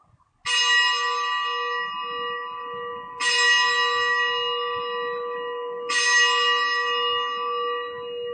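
Consecration bell struck three times, each stroke a few seconds apart and left to ring out and fade, marking the elevation of the consecrated host.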